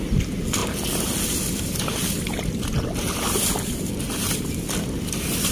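Hands digging and squelching in wet mud and shallow water among rice straw, with irregular sloshing and a short sharp click about half a second in.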